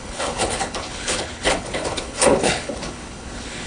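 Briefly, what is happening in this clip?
Plier-type saw set squeezed onto the teeth of a one-man crosscut saw, tooth after tooth, setting them.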